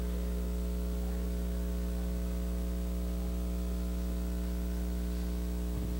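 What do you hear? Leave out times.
Steady electrical mains hum in the recording, with a few faint clicks.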